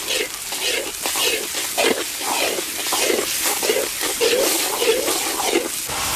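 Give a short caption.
Chopped tomatoes, onions and green chillies sizzling in oil in a large iron kadai while a metal ladle scrapes and stirs them in quick, irregular strokes.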